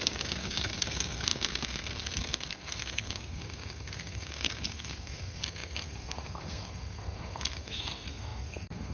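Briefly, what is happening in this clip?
Insect chirping.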